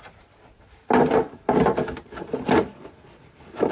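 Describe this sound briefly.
Newly swapped-in Briggs & Stratton Powerbuilt engine on a Husqvarna Rider 13 riding mower.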